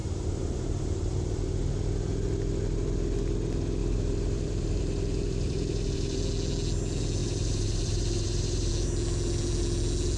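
A boat's motor running steadily: a constant low rumble with a steady hum over it.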